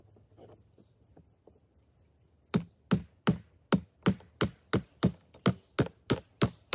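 Wood being chopped with quick, even blows, about three a second, starting about two and a half seconds in.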